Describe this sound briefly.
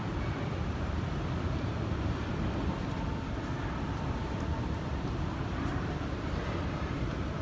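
Steady low rumble and hiss of underground station ambience, even throughout with no distinct events, and faint voices in the background.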